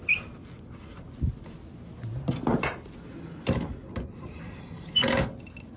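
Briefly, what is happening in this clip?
Irregular metal clinks and knocks of an adjustable wrench working the case nut on a draft beer dispenser's stainless steel pan, as the nut is turned loose.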